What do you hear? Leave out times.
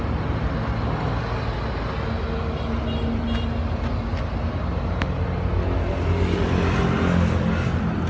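Hyundai three-axle dump truck's diesel engine idling steadily.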